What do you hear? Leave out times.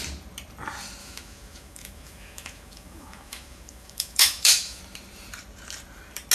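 Kitchen shears cutting through snow crab leg shells.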